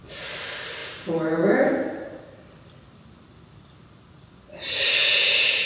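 A woman's breathing during a dumbbell exercise: a breathy exhale early on, a short voiced sound about a second in, then a stronger hissing exhale near the end.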